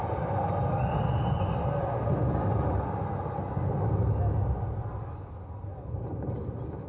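A dense low rumble, fading away over the last three seconds.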